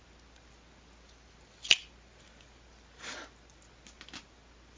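Folding pocketknife's blade snapping shut with a sharp metallic click about two seconds in, followed by a brief rustle and a few light clicks of handling.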